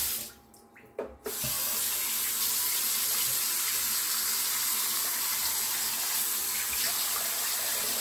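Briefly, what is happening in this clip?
Bathroom sink tap running steadily into the basin as a freshly shaved face is rinsed by hand. A brief spurt comes first.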